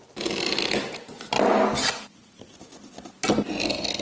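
Thin wood veneer and a steel ruler being handled and rubbed against a panel, heard as four short scratchy strokes.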